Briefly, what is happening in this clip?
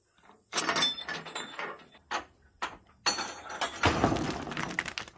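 A small Peteler two-foot-gauge gravel dump car being tipped by hand: a sharp clank of iron.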